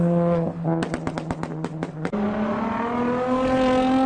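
Car engine held at high revs, then a quick string of about ten sharp exhaust pops and cracks, then the engine revving up with a slowly rising note as the car accelerates.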